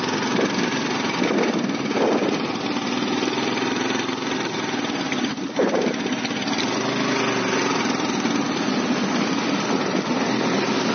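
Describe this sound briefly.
Small vehicle engine running steadily while moving along a road, with road rumble.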